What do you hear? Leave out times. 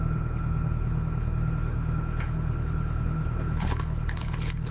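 Massey Ferguson tractor engine running steadily, driving a PTO log splitter.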